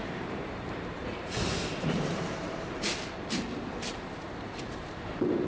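Steady noise from meat-processing machinery, with scattered knocks and clanks. A short hiss comes about one and a half seconds in, and louder knocks come near the end.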